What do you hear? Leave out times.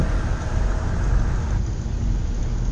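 Car engine idling at the kerb amid steady traffic noise.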